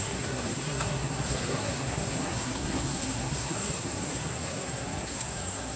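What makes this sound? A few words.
motor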